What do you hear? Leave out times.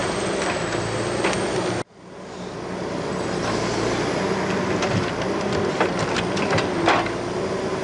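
Forestry forwarder's diesel engine running.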